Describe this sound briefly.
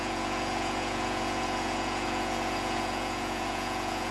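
Airbrush hiss.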